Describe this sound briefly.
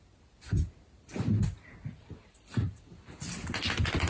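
Two small dogs playing and scuffling on the floor: a few dull thumps.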